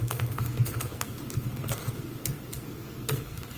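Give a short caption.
Fast typing on the GPD Pocket 3 mini laptop's keyboard: a steady stream of faint, quick key clicks.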